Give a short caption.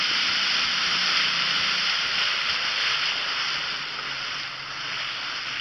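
Small boat on open water: a steady rush of water and wind hiss.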